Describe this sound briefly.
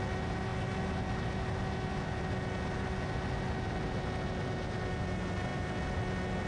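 Electric motor and propeller of an S800 flying wing in flight: a steady propeller whine with several tones over a heavy rush of wind, the pitch shifting slightly a couple of times.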